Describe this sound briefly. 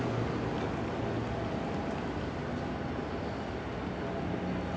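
Long freight train of loaded cars rolling past on the rails: a steady rumble and rattle of wheels and cars, with a few sharp clanks along the way.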